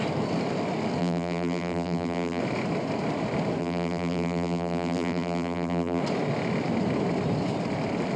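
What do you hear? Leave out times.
PATCO Speedline electric rapid-transit train running at speed, heard from inside the front car.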